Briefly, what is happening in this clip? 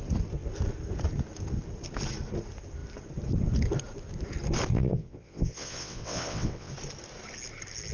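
Rustling, scraping and knocking of someone clambering along a fallen tree trunk.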